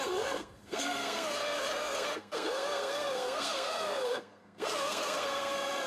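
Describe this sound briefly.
Power tool working through the spot welds of a car's sheet-metal body panel.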